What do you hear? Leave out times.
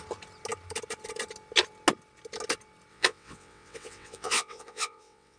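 A few brief rustling swishes.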